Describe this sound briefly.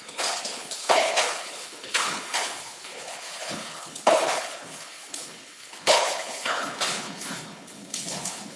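Metal drywall taping knives clinking and scraping against mud pans and the board as joint compound is loaded and spread, in irregular sharp clinks with a short ring.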